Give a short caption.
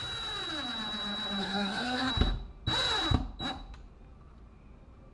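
Cordless drill driving a screw through a thermostat base plate into drywall.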